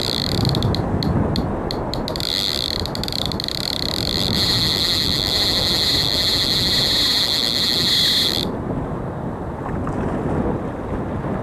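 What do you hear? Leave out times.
Fishing reel whirring with a ratchet-like buzz: high-pitched, first in stuttering bursts.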